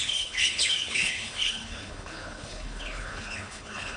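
Felt-tip marker squeaking and scratching on paper as letters are written, in short squeaky strokes that are strongest in the first two seconds.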